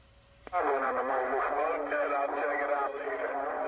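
Cobra 148 GTL CB radio receiving. A click about three-quarters of a second in, then a strong incoming station comes through the speaker: a narrow, radio-sounding voice with a steady low tone running under it.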